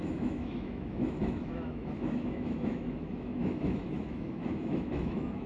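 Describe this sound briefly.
Moscow metro train running, heard from inside the car: a steady rumble of wheels on the rails with scattered knocks.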